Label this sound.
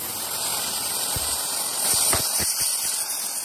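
cutting torch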